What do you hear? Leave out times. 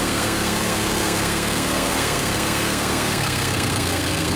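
Racing lawn mower's small engine running steadily at close range.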